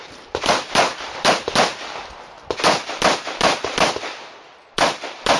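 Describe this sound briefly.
Handgun shots fired in quick strings of two to seven.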